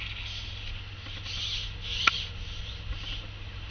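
Outdoor ambience at the lakeside: a steady low rumble with soft rustling, and one sharp click a little over two seconds in.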